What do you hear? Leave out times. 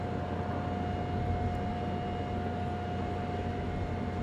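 Distant, steady drone of the North American B-25 Mitchell's two radial piston engines, with a constant hum running through it.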